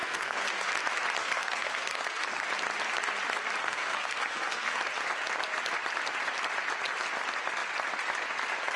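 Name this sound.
audience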